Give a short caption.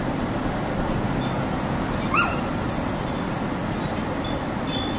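Steady rushing of blizzard wind.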